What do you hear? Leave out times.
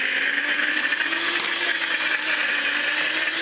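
Bullet-style personal blender grinding peeled sprouted chickpeas into a quiche dough. A few clicks and knocks come first as the cup is handled and set on the base.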